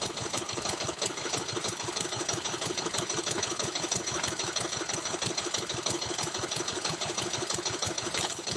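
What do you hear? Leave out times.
Small outrigger banca's engine running steadily, with a fast even firing beat.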